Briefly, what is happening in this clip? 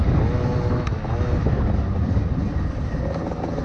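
KTM SX50 mini motocross bike's small single-cylinder two-stroke engine revving up and down with the throttle as it is ridden around a dirt track. There is a heavy low rumble of wind and buffeting on the microphone underneath.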